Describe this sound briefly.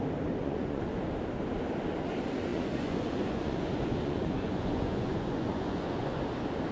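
Ocean surf washing in, with wind blowing across the microphone: a steady rushing noise with no clear breaks.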